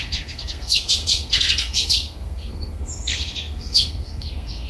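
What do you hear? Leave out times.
Eurasian tree sparrows chirping in a busy, overlapping chatter.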